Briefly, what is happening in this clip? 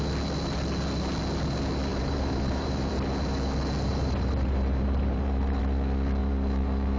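Engine of a small off-road vehicle running steadily as it drives.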